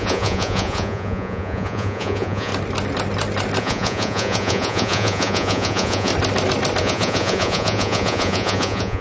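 Usha sewing machine stitching fabric with a rapid, even clatter of the needle mechanism. It eases off briefly about one and a half seconds in, then runs steadily and stops just before the end.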